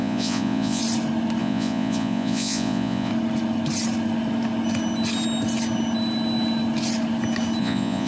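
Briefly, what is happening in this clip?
Silicone spatula stirring thick chocolate cake batter in a plastic mixing bowl, with scattered clicks and taps against the bowl.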